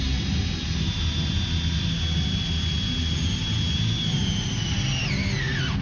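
DeWalt cordless drill with a step bit whining at full speed as it bores a drain hole in a transmission pan. The whine holds steady for about five seconds, winds down, then rises and falls once more in a short trigger blip near the end.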